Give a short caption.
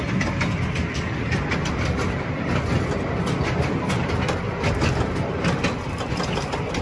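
Currumbin Express tourist train running along its track: a steady rumble of running noise with frequent rattling clicks from the wheels and cars.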